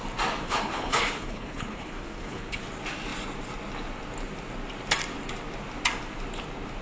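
Close-up eating sounds of someone chewing a mouthful of bibimbap eaten by hand, with a scrape of rice about half a second in and a few sharp clicks of a metal spoon against the plate, over a steady background noise.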